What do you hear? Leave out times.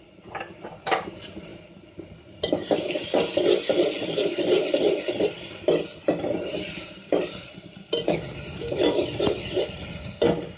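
Steel spoon stirring and scraping a masala frying in oil in an aluminium pot, with sharp clinks of the spoon against the pot and the oil sizzling.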